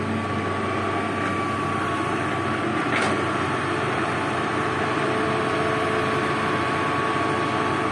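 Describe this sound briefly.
Hydraulic excavator's diesel engine running steadily under load, with a thin high whine that swells and fades as it works. Several sharp knocks and clunks come as the bucket swings and loads red soil into a dump truck's steel bed.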